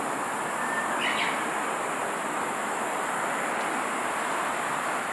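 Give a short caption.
Steady rushing outdoor background noise.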